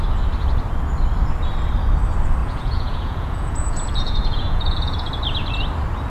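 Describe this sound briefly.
Outdoor ambience through a Movo VXR10 cardioid video microphone with its dead cat windshield.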